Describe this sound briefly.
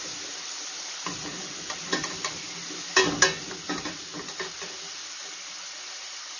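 Potato pieces deep-frying in hot oil in a stainless-steel pan, a steady sizzle that dies down gradually as they are lifted out. A metal slotted skimmer scrapes and clinks against the pan several times.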